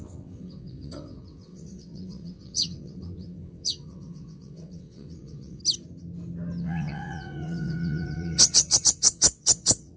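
Male sunbird (kolibri ninja) calling: thin, high twittering chirps, three sharp louder calls a second or two apart, then near the end a rapid burst of loud, sharp notes. A rooster crows in the background just before the burst.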